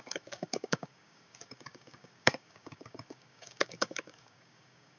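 Typing on a computer keyboard: quick runs of key clicks with one harder keystroke about two and a half seconds in, then stopping for the last second.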